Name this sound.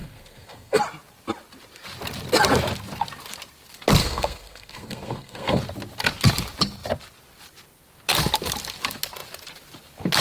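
firewood logs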